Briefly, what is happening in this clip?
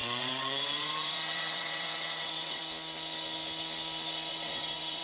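Gas-powered cut-off saw with a 14-inch diamond blade, wet-cutting a relief joint into a freshly poured concrete slab.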